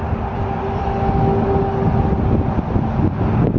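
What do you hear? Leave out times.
Outdoor low rumble of wind buffeting the microphone and distant traffic.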